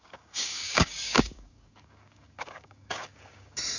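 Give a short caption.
Pneumatic coil roofing nailer fastening ridge cap shingles: about six sharp nail shots, spread unevenly, with bursts of hissing air around them.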